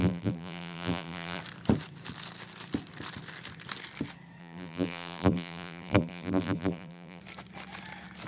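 Thin plastic packaging crinkling as it is handled, with irregular sharp crackles.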